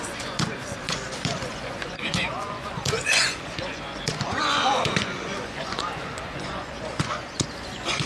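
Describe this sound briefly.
Footballs being kicked and passed on a grass pitch.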